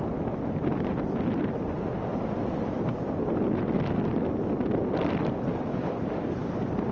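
Wind buffeting the camera microphone as the skier moves downhill, a steady rumbling rush, with short hisses of skis sliding on the snow about four and five seconds in.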